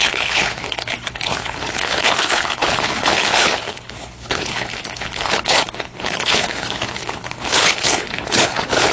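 Gift wrapping paper crinkling and crumpling as hands handle and unwrap a present, with sharper crackles and rips as the paper is torn open, in irregular bursts.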